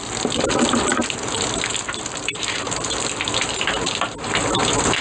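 Water from a garden hose running and splashing, a steady hiss, with a few light clicks and knocks.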